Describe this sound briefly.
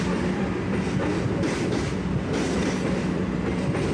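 A passenger train's coaches rolling past close by, the wheels clattering over rail joints and points with a steady rumble.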